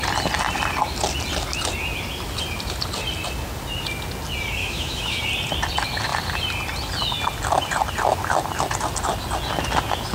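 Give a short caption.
Raccoon chewing crunchy food from a plastic tub: faint spells of quick, clicky crunching with quieter pauses between.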